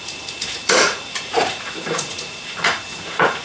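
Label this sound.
sandpaper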